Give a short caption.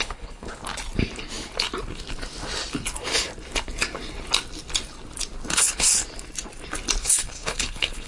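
Close-up eating sounds: wet chewing, lip-smacking and many sharp mouth clicks as handfuls of rice and meat curry are eaten.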